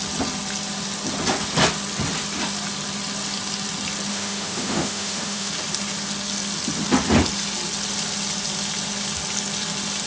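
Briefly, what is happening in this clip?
Mixed vegetables and shrimps sizzling steadily in a frying pan, over a constant low hum. A few short knocks break in.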